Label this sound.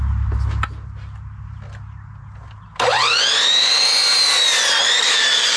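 miter saw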